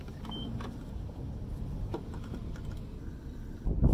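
Gasoline pump nozzle dispensing fuel into a car's filler neck: a steady low rush with a few light clicks and a brief high beep about half a second in. Right at the end, a louder clatter of the fuel cap being handled begins.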